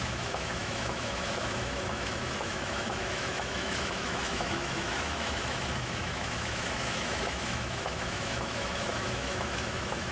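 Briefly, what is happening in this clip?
Steady low rumble and noise of a running vehicle, with a few faint ticks.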